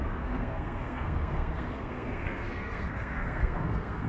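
Street traffic noise: a steady low rumble of vehicles at a pedestrian crossing.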